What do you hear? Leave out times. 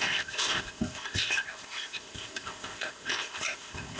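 Eating sounds: fingers picking fries off a ceramic plate and crunchy chewing.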